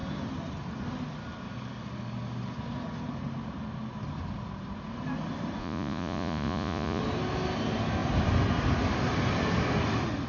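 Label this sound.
garbage truck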